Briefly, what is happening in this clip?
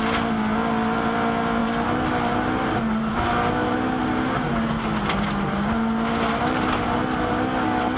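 Ford Escort Mk II rally car's engine, heard from inside the cabin, revving hard and dropping back through gear changes as it is driven at stage speed on a gravel road.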